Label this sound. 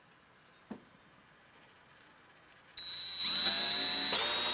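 drill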